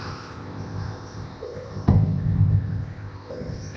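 Electric 1/10 2WD RC buggies racing on a carpet track: a continuous mix of high motor whine and tyre rumble on carpet, with a loud thud about two seconds in and a smaller one near the end.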